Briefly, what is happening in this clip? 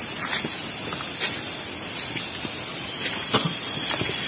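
Night insects, chiefly crickets, trilling in a steady high chorus, with scattered faint clicks.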